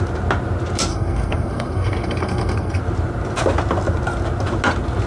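A handful of small, sharp plastic clicks and taps, scattered, from handling a Hot Toys action figure and its swap-out hands.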